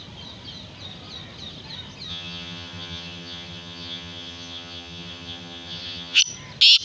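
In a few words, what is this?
francolin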